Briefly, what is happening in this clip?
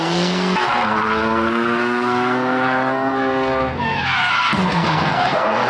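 Drift cars sliding sideways with their rear tyres spinning: engines revving hard, their pitch repeatedly rising and falling as the drivers work the throttle, over the hiss and squeal of the tyres.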